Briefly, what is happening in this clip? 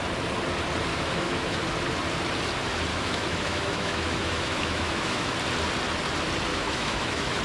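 Steady rushing of a fast river pouring over a weir.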